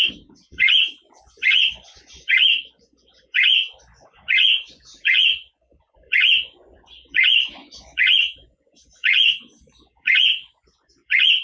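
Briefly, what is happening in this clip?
Budgerigar chirping.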